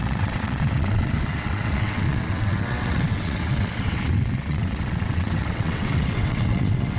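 A group of motor scooters riding along with their engines running, under heavy low wind rumble on the microphone of the moving scooter.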